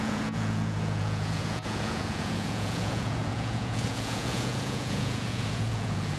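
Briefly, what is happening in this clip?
Jet ski engine running steadily as it planes, its hum shifting a little in pitch, over the loud rush of churning water and spray, with wind on the microphone.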